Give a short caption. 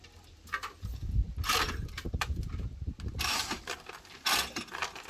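Irregular knocks and clanks of hand tools working on wood and metal.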